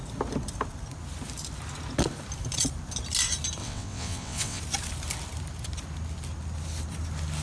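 Small metal clinks and clicks of a refrigerant filter drier and fittings being handled by hand, with one sharp knock about two seconds in, over a steady low hum.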